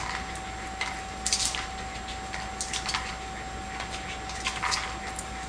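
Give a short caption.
Kong Wobbler, a hollow hard-plastic treat toy, being nosed and tipped over by a Shetland sheepdog. It clatters and rocks with a treat rattling inside, in irregular clicks and knocks.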